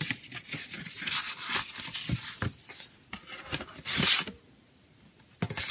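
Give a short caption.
Cardboard CD sleeves and discs handled.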